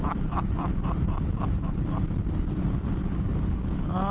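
Honda Africa Twin CRF1000L parallel-twin motorcycle riding at road speed, heard as a steady rush of engine and wind noise on the helmet microphone. A row of short, evenly spaced pulses, about three a second, fades out in the first two seconds.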